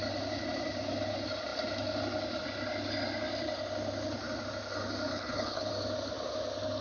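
New Holland 3630 tractor's three-cylinder diesel engine running steadily under load, driving a Vishwakarma thresher through the PTO while mustard is being threshed. The engine and the thresher's drum and fan make one continuous mechanical drone.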